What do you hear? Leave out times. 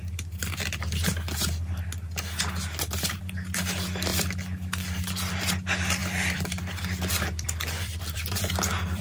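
Pages of a small glossy album photo book being turned and handled: irregular paper rustles, flicks and soft scrapes all through, over a steady low hum.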